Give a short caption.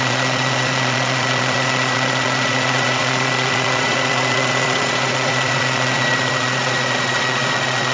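Steady electrical hum and hiss with a thin high whine that wavers slightly in pitch; nothing else is heard.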